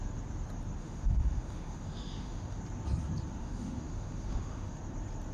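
Steady high chirring of night insects, with a low thump about a second in and a smaller one a couple of seconds later.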